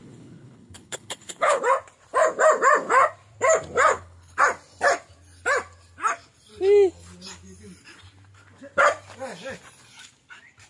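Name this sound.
dog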